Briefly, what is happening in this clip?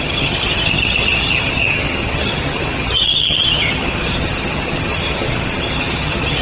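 Bird calls over a steady background hiss of forest ambience.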